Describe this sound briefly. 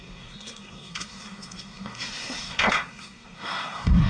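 Metal clinking and rattling of muzzleloader loading gear, a rod and tools handled at the bench.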